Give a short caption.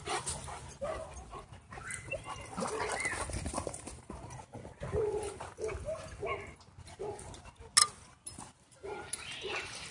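Several dogs play-fighting and chasing, giving many short, repeated whines and yips over a low rumble.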